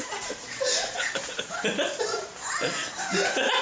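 Several people laughing and giggling, with snatches of talk in between.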